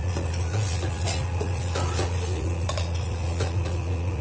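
A metal spoon stirring rasam in a steel saucepan, with a few light clinks and scrapes against the pan over a steady low hum.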